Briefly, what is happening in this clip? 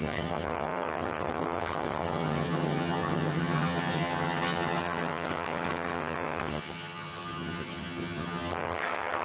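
Honda Gold Wing touring motorcycle riding at low city speed: a steady low engine hum.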